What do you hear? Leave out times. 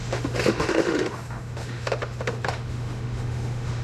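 Metal kitchen clatter: a stainless steel cabinet door and metal pans knocking and scraping, and metal tongs clicking against a pan, in scattered knocks over a steady low hum.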